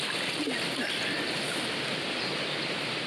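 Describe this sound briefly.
Hooked trout splashing and thrashing at the water's surface as it is drawn to a landing net.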